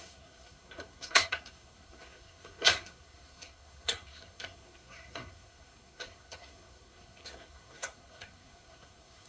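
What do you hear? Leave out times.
Scattered light metallic clicks and taps at irregular intervals as a hex key works the front hex bolts of a motorcycle engine guard into their brackets, metal tool against bolt heads and bracket.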